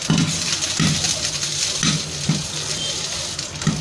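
Popcorn kernels popping in hot oil inside a closed aluminium pressure cooker run without its gasket or whistle: about six sharp pops, a second or so apart, over a faint sizzle. The popping has thinned out because nearly all the kernels have burst.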